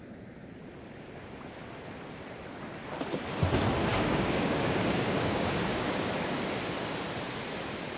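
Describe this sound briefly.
Sea waves breaking on a sandy beach.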